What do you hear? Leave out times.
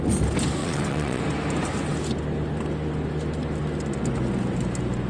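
Road noise inside a moving car's cabin: a steady low hum of engine and tyres.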